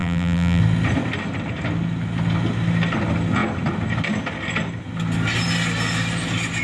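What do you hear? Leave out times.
Sumitomo SH210 hydraulic excavator's diesel engine running with a steady low drone as it digs.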